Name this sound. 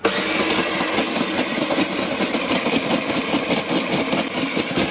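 ice shaver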